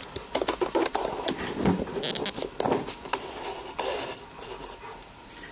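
Small pieces of dry dog kibble dropped into a plastic dog bowl and stirred: a run of light clicks and rattles over the first three seconds or so, then quieter, with a brief thin high squeak about four seconds in.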